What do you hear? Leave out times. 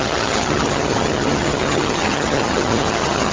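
Ocean surf washing against a rocky shore: a steady rushing noise.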